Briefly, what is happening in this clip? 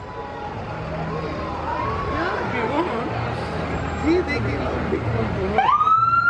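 Fire vehicle siren sounded in short bursts.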